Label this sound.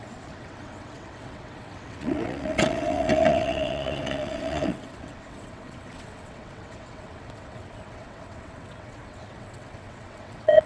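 train horn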